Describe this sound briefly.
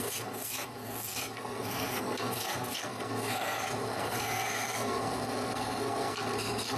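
Wood lathe running steadily while a hand-held flat scraper cuts a spinning wooden spindle, the scraping swelling and easing in short irregular passes.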